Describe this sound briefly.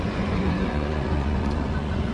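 Steady low rumble of road traffic.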